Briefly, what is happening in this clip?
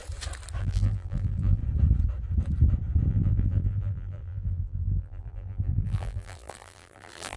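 A dog panting close by in a quick, even rhythm.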